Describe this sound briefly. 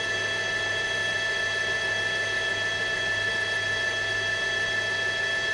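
Steady whine of an aircraft turbine engine over a hiss, holding several high tones.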